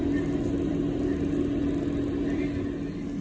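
Steady motor hum of a kitchen appliance, holding one pitch over a low rushing noise and easing off a little near the end.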